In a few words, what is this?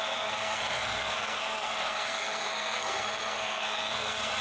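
blender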